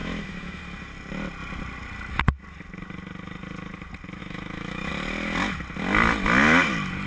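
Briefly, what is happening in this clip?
Dirt bike engine idling steadily.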